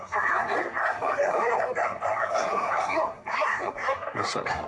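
Many dogs barking and yipping at once, the calls overlapping without a pause.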